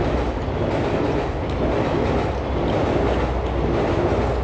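Steady, loud rumbling background noise with a low hum, unchanging throughout.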